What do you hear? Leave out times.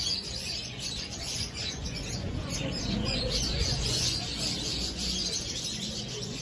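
Many caged parakeets and other small cage birds chirping and squawking at once: a dense, unbroken chatter of high chirps.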